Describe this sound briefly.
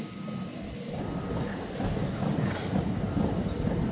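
Passenger train running on the line below: a steady rumble of wheels on rail.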